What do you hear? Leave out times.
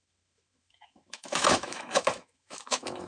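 Cardboard advent-calendar door pushed open and a small plastic bag crinkled and torn open to unpack a toy: several separate bursts of rustling and crackling with quiet pauses between.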